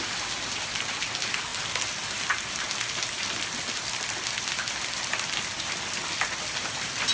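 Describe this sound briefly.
Hailstorm: small hailstones and rain falling steadily, with a dense scatter of sharp ticks from hailstones striking hard surfaces.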